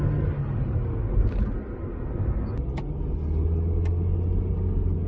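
1999 Mazda Miata's 1.8-litre twin-cam four-cylinder engine running as the car drives, heard from inside the cabin. The engine note steps down in pitch about half a second in and again past halfway, as the car shifts up.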